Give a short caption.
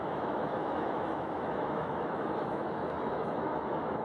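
Metro train running through a tunnel, heard from inside the car: a loud, steady rush of wheels on rails.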